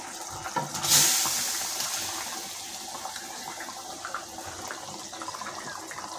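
Fried prawn balls dropped from a plate into a pan of boiling curry gravy: a few soft plops, then a splash about half a second in that fades away. After that the gravy bubbles faintly.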